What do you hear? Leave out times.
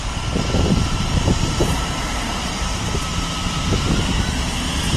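Diesel multiple unit running into the station and passing beneath. Its underfloor engine rumbles with a thin whine and grows steadily louder as it comes closer.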